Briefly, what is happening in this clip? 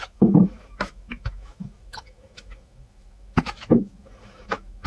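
Dyed gym chalk blocks being handled in a thin plastic tray: scattered knocks, taps and plastic clicks at irregular intervals, a few with a soft thud.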